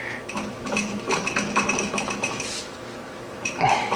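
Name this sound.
wheel stand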